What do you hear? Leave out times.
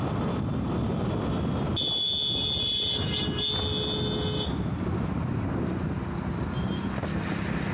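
Wind rushing over the microphone and traffic noise while riding a motorbike along a busy road.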